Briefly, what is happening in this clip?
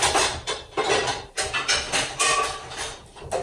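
Kitchen things being rummaged through and handled: a run of irregular clatters, knocks and rustles.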